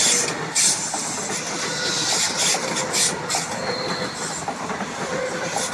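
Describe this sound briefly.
Renfe Class 446 commuter electric multiple unit, two units coupled, passing close by: a rush of wheel-on-rail noise with quick clicks over the rail joints.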